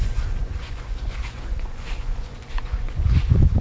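Footsteps on grass with a continuous low rumble of wind and handling on a handheld camera's microphone, growing stronger near the end.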